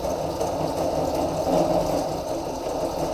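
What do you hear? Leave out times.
Electric drift trike's drive running steadily, spinning a PVC sleeve like a lathe, with a hand-held tool shaving the sleeve's edge.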